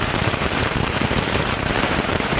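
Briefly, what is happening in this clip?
A long string of firecrackers going off in a continuous rapid crackle.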